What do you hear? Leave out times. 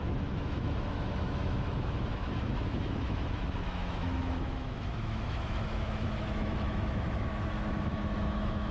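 Motorcycle at road speed heard from the bike itself: heavy wind rush over the microphone with the steady drone of the Yamaha Tracer 9 GT+'s three-cylinder engine.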